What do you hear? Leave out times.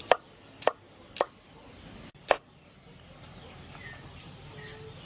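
A cleaver chopping okra on a wooden cutting board.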